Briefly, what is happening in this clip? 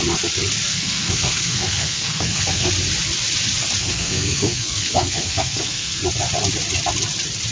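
Steady rushing hiss of running water, even and unbroken.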